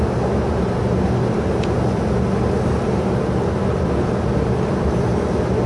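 Steady low rumbling background noise, like machinery or ventilation hum, with one faint click about one and a half seconds in.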